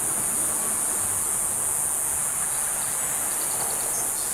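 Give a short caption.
Steady high-pitched insect drone with no break.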